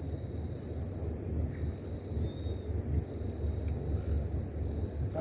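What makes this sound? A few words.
insect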